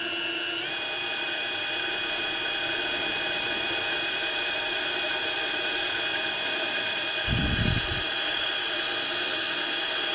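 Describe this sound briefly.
Topshak TS-ED5 20V brushless cordless drill drilling through aluminium with a metal bit.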